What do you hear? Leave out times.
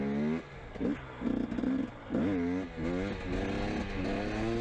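Two-stroke dirt bike engine blipped several times, each blip a quick rising and falling note.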